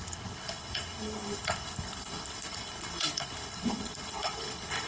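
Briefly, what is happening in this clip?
An egg frying on the hot plate of an electric sandwich maker: a faint sizzle with a handful of sharp pops of spitting fat.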